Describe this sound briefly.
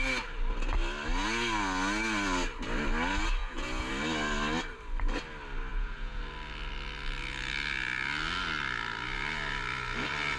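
Two-stroke Yamaha YZ dirt bike engine revving up and down over and over as it is ridden, with scattered knocks.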